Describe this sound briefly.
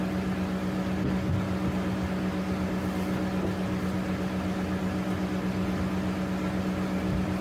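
A steady mechanical hum: a constant low tone over an even hiss.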